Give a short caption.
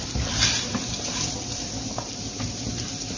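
Amla (Indian gooseberries) and ground spices sizzling as they fry in oil in a pan, stirred with a silicone spatula.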